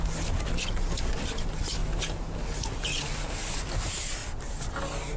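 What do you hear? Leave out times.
Irregular rustling and rubbing close to the microphone, a run of short uneven scrapes: handling noise.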